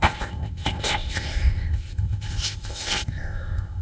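Sheets of printer paper rustling and sliding as they are handled, in a run of short scratchy swishes that die away about three seconds in.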